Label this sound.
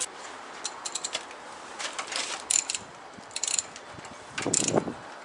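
ratchet wrench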